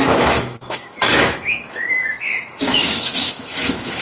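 Metal door of a small pellet-fired pizza oven being handled off with a scrape and one sharp clank about a second in, followed by a metal pizza peel scraping along the oven floor as the pizza is pulled out.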